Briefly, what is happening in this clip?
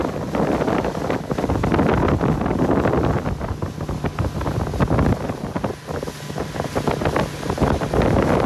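Small boat under way: heavy wind buffeting the microphone and water rushing past the hull, with the boat's engine running at a steady pitch.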